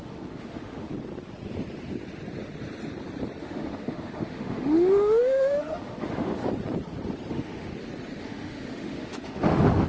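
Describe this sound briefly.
Wind buffeting the microphone with surf washing in the background.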